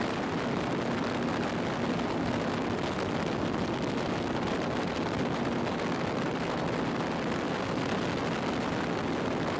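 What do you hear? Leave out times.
Wind rushing over the microphone while riding a Can-Am Spyder three-wheeler, with its engine running at a steady cruise underneath.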